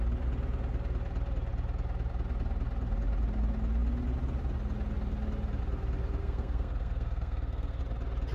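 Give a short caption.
Same Argon 80 tractor's diesel engine running steadily, with a deep low drone.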